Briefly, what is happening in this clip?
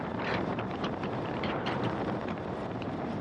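GasGas ES700 enduro bike's single-cylinder four-stroke engine running as the bike is ridden, with wind noise on the microphone.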